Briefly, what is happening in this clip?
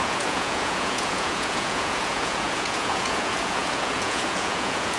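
Heavy rain falling steadily, with a few sharp drip ticks in it.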